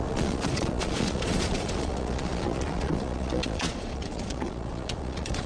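Scattered light clicks and taps over a steady hiss, as a field radio set is worked by hand.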